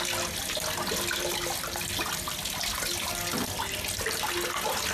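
Wet squelching and small splashes as a freshly butchered soft-shell turtle's innards are pulled apart by hand in a basin of blood, over a steady watery hiss.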